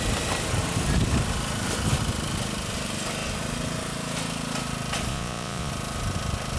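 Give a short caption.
A 7¼-inch gauge garden railway train on the move: the locomotive working and the wheels rolling on the track, with a low rumble that grows louder as it gets going and a few sharp clicks along the way.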